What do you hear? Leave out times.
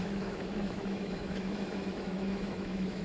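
Mountain bike rolling along a rocky dirt singletrack: a steady whirring hum with wind and rolling noise, and a couple of sharp knocks as the bike rattles over rocks.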